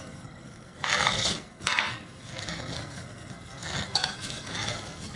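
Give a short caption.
Dry basmati rice poured in a series of short pours from a container into a steel pot of boiling water, each pour a brief hissing rush, with light clinks of the container against the pot.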